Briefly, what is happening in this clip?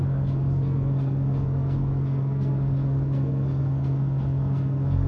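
Piston engine and propeller of a single-engine light aircraft at full power, heard from inside the cockpit: a steady, unchanging drone through the takeoff roll and into the climb.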